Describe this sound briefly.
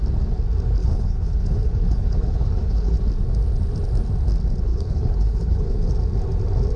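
Loud, steady wind rush over a bicycle-mounted action camera's microphone, riding at race speed in a pack of road bikes.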